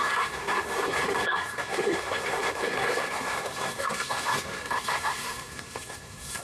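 Garden hose jet spraying and spattering onto a plastic paddling-pool sheet while a young Shetland sheepdog snaps at the water, giving short whines and squeaks; one sharp falling squeak comes about a second in.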